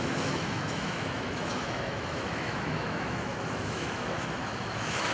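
Steady background noise of an ice rink during the skaters' warm-up, with a short, louder hiss near the end from a skate blade scraping the ice.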